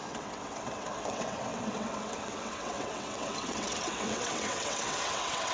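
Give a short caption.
Märklin 3369 ÖBB class 1118 H0 model electric locomotive, fitted with a high-performance motor and ball bearings, running light on Märklin M-track. Its motor and wheel running noise grows louder as it approaches and passes.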